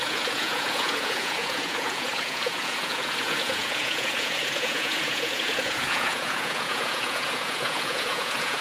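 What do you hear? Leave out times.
Stream water flowing steadily over rocks, an even, unbroken hiss.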